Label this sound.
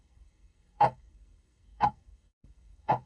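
clock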